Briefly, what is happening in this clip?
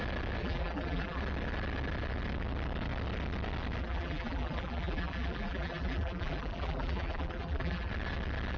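Helicopter in flight heard from inside the cabin: a loud, steady drone of rotor and engine with a thin high-pitched whine running over it.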